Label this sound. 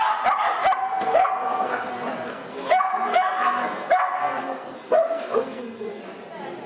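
dog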